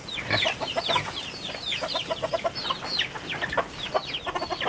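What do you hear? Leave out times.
A flock of chickens clucking and calling, with many short calls falling in pitch and overlapping throughout.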